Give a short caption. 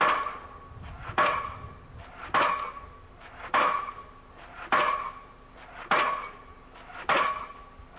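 Diesel pile hammer on a crane's leader driving a pile.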